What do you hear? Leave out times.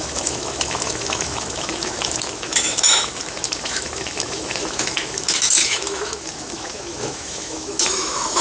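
Metal ladle clinking and scraping against a steel kadhai as a chicken curry is stirred, over the steady bubbling sizzle of the curry cooking. Repeated sharp clinks.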